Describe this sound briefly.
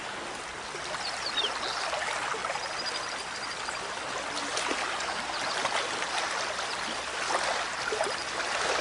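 Mountain stream running: a steady rush of flowing water with gurgles, swelling and easing in strength.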